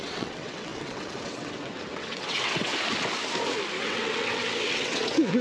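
An electric dirt bike riding a dirt trail: steady wind and tyre noise with a faint wavering motor whine. The rushing hiss grows louder about halfway through as the bike rolls into mud and puddles.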